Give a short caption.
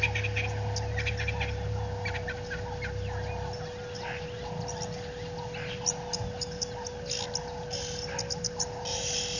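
Bush ambience at a waterhole: scattered short bird chirps and calls over a constant steady tone and a low background rumble.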